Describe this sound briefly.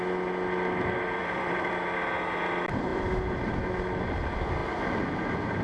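Wind rushing over the onboard microphone of a fixed-wing FPV plane.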